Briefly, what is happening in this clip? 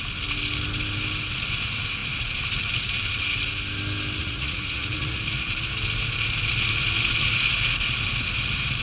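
Kawasaki ZRX1200's inline-four engine heard from the rider's seat while it is ridden along a winding road, with steady wind noise on the microphone.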